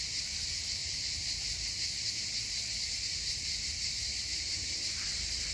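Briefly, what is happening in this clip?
Steady, high-pitched chorus of summer insects, continuous and unchanging.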